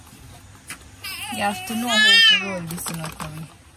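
A toddler's whining cry, one drawn-out wordless wail that rises and falls, loudest in the middle and lasting about two seconds.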